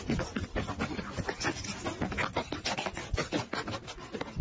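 Irregular knocks, bumps and rustles of a blanket and a hand-held phone being jostled, several a second.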